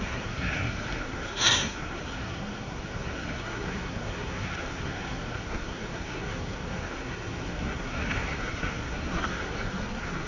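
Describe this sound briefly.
Small wind-driven waves lapping against a rocky lakeshore.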